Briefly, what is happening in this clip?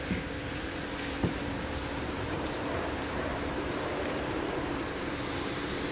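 Steady outdoor background noise, like wind, with a faint constant hum and a few light clicks.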